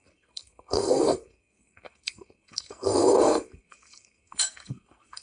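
Close-up eating sounds: small clicks of a metal spoon against a ceramic soup bowl, and two longer noisy slurps of soup from the spoon, one about half a second in and one about two and a half seconds in.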